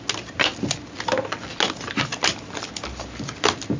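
Panini Optic chrome basketball cards being slid one at a time off a stack held in the hand: a dozen or so soft, irregular flicks and scrapes of card stock against card stock.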